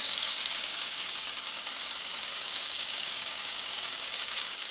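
Three-rail O-gauge model train, a steam-outline locomotive pulling cars, running on curved track: a steady high whirring rattle of the motor and wheels on the rails.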